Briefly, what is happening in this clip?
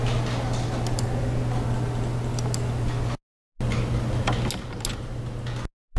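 Typing on a computer keyboard: a quick, uneven run of key clicks over a steady low hum. After two brief cuts to silence come a few single clicks from a computer mouse.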